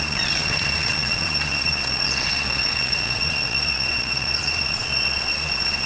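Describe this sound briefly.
Steady high-pitched insect drone held on one note over outdoor background noise, with a few short falling chirps scattered through it.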